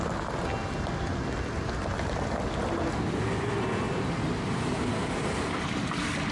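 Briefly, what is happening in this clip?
Steady wind on the microphone with a vehicle engine running.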